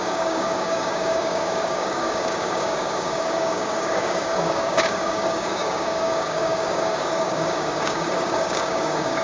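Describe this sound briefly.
Raycus 50 W fiber laser marking machine deep-engraving steel: a steady buzzing hiss with a constant whine, and a few sharp clicks.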